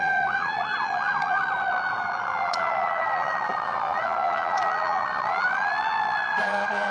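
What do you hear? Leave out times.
Several emergency vehicle sirens wailing at once, their rising and falling tones overlapping and out of step.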